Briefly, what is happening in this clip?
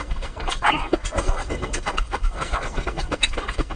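Close-miked chewing of a mouthful of raw ginger root: a dense run of crisp, fibrous crunching clicks with wet mouth sounds.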